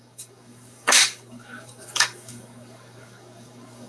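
Three sudden sharp clicks about a second apart, the second one loudest, over a low steady hum.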